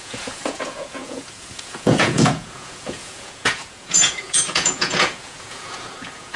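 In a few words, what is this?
hammer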